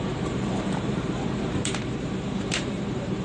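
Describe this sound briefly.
Steady hum of a passenger train carriage, its air conditioning and machinery running.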